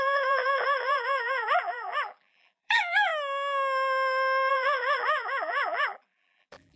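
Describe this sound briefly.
A dog howling.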